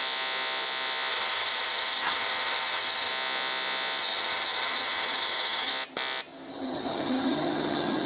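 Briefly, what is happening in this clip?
AC TIG welding arc on aluminum, a steady buzz with hiss laid over a rough hum, held at an even level while the overhead bead is run.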